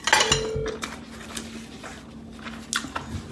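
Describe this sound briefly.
A metal utensil clinking against a ceramic bowl.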